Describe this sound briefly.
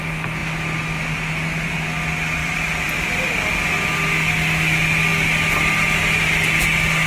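Automatic edge banding machine running steadily as a panel passes through, a constant low motor hum under a higher whine from its cutter and trimming units; it runs very smoothly.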